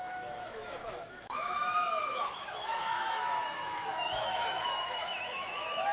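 Concert audience between songs: many voices talking and calling out at once, heard faintly from within the crowd.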